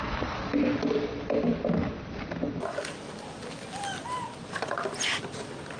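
A hollow plastic bottle knocking and clattering against hard dirt ground in a quick run of uneven taps as a baby macaque carries and drops it. Later there are a few faint short squeaks and clicks.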